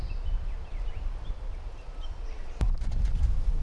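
Outdoor ambience: a loud low rumble of wind buffeting the microphone, with faint bird chirps and one sharp click near the end.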